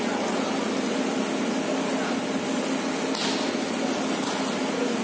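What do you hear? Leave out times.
Steady murmur of spectators' and players' voices.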